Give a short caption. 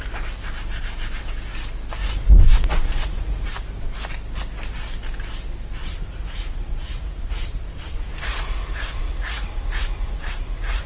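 Tissue or paper towel rubbing over the plastic surface of a scale model aircraft in quick, repeated strokes, wiping off a wash to leave streaks.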